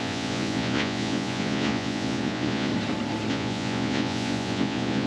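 Aluminium runabout underway, its 40 hp Yamaha outboard running steadily with a low hum under a loud, even rush of wind and water.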